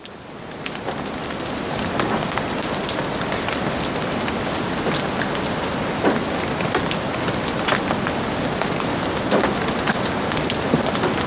Guilhemot, Gabre, France - Rain in forest
Rain in forest with some wind, some drops on the van, Zoom H6
March 2018